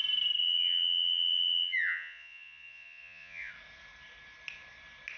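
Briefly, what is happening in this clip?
Sirtu songbird singing loud phrases.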